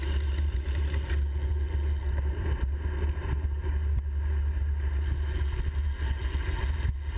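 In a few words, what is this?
wind noise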